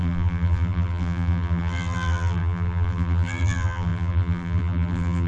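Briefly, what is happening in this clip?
Tortoiseshell cat meowing.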